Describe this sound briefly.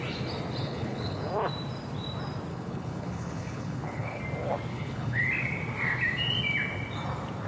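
Forest ambience: small birds chirping in a few scattered bursts of short, high, down-gliding calls over a steady background hiss.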